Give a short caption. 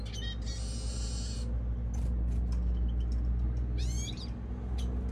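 European goldfinch calling: short high chirps and twitters scattered throughout.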